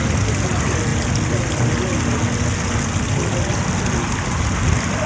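Thin stream of water trickling steadily from an artificial rock water feature into a shallow pool.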